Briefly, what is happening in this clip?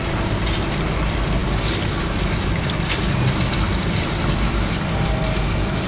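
Steady flow of air-handling-unit condensate water running from a pipe outlet into a shallow tiled pool: a continuous even rush of running water with a low rumble underneath.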